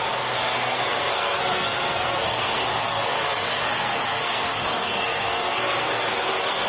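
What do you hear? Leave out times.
Portable table saw running, its motor giving a steady whine and hiss with no clear rise or fall.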